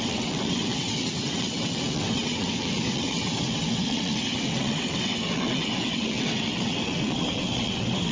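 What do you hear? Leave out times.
A long-distance express's LHB passenger coaches passing at speed through a station without stopping. A steady, loud rush of wheels on rail and air.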